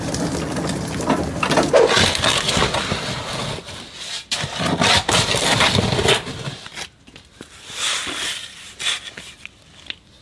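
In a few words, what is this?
scraping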